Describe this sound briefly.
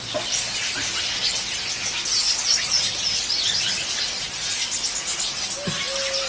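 A flock of rosy starlings chattering in a tree: dense, overlapping chirps and squeaks that run on without a break. Short, level lower notes repeat now and then in the background.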